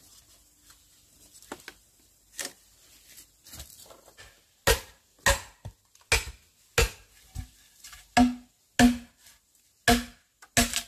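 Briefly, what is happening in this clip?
Chopping with a blade: a few light taps.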